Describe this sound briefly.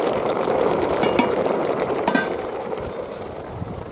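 Toor dal and split chickpeas boiling in a metal pot over a wood fire.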